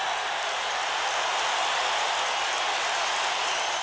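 A steady, even rushing noise, mostly in the upper-middle range, without voices, tones or distinct hits.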